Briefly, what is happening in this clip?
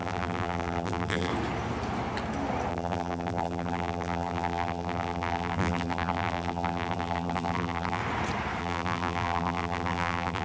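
Horse trotting on a sand arena: soft hoofbeats under a steady outdoor background hiss, with a couple of faint sharp clicks.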